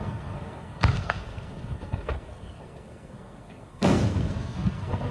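Fireworks bursting: two loud booms about three seconds apart, each rumbling away in a long echo, with fainter cracks and pops between them.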